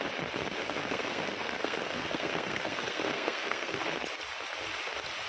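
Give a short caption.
Heavy rain pouring steadily on leaves and ground: a dense, even hiss with no let-up.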